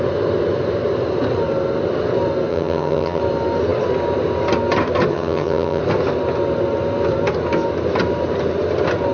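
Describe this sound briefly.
JCB 3DX Super backhoe loader's diesel engine running steadily under load while the backhoe arm works.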